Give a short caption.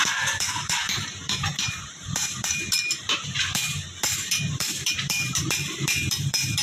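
Hand hammer striking a steel garden-trowel blade on an anvil block.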